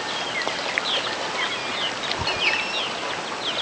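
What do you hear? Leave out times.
Many small birds chirping and twittering in short, quick calls throughout, over a steady outdoor hiss, with a few soft knocks.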